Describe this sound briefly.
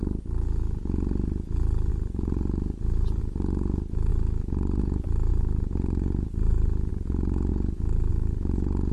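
Kitten purring close up.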